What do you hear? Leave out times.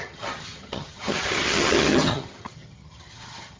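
Handling noises: several light knocks and clicks.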